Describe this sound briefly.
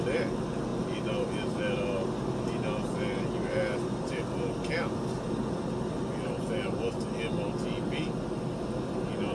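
Steady road and engine noise inside a moving car, with an indistinct voice coming and going over it.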